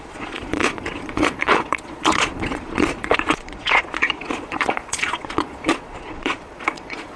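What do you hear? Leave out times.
Close-miked eating of a chocolate-coated ice-cream bar: the chocolate shell cracks crisply with each bite, with chewing in between. The sharp crunches come many times over, in clusters.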